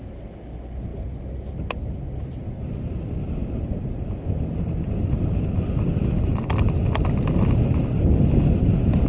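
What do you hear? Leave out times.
A car driving, heard from a camera mounted on it.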